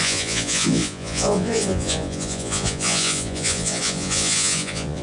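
Plastic ice-pop wrapper crinkling and crackling in irregular spurts as a Popsicle is unwrapped.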